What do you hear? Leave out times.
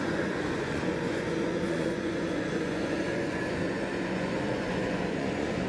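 Caterpillar 983 track loader's diesel engine running steadily as the machine crawls over broken rock, its pitch shifting with load.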